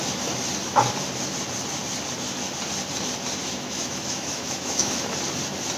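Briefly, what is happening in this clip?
Handheld whiteboard eraser rubbing across a whiteboard in continuous wiping strokes.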